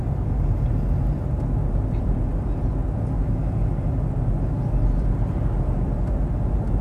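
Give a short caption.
Steady low rumble of driving noise inside the cabin of a 2016 Cadillac Escalade ESV cruising at about 35 mph.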